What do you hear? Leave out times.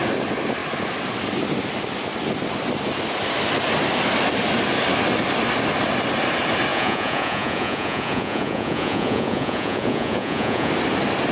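Ocean surf breaking and washing up the beach, with wind buffeting the microphone.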